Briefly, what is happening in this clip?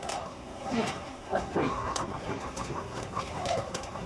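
Burning straw crackling and snapping in a wooden barn loft, with short pitched calls or cries scattered through it.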